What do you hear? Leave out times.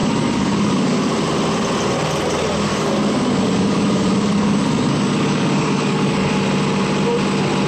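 A 2005 Hyundai EF Sonata gasoline engine on a training stand, running steadily at idle.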